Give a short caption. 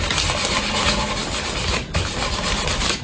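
220-grit sandpaper rubbed quickly back and forth over the edges of a wooden chair back with an old stained finish, feather-sanding the rough edges smooth. A steady hiss of abrasive on wood, broken by a few brief pauses.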